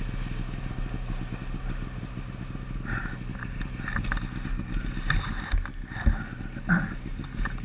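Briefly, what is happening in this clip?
Snowmobile engine idling steadily.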